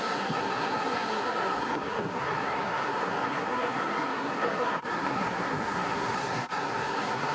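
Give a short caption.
A machine running steadily: an even, constant noise with a steady high whine in it.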